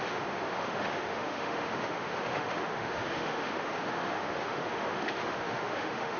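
Small outboard motor on an inflatable boat running at speed, heard from a distance as a steady rushing noise blended with the wash of its wake, with no clear engine note.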